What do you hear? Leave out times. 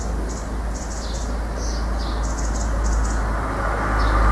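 House martins twittering: rapid, high dry chirps.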